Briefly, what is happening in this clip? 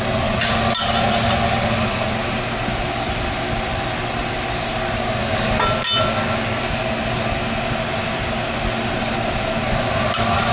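A metal scraper scraping down a flat-top griddle.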